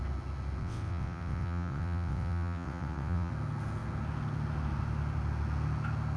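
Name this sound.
diesel engine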